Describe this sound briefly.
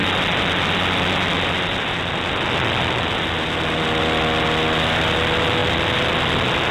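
OS FS-120 Surpass pumped four-stroke glow engine of a large RC model warplane, turning a 16x6 propeller at flight throttle, heard close up from a camera on the airframe. It runs loud and continuous under a heavy hiss.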